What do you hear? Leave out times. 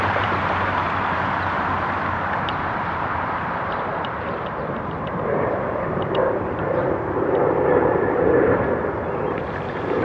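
Steady rushing noise of riding through shallow flood water, with wind on the microphone.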